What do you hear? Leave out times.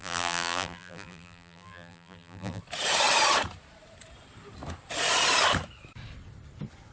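Power drill driving wood screws into a pine disc.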